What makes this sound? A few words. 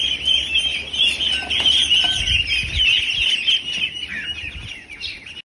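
duckling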